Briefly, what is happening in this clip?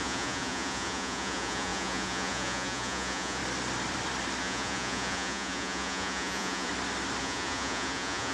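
Heavy-haulage prime mover running as it slowly pulls a low-loader carrying a large excavator, over a steady wash of road and traffic noise.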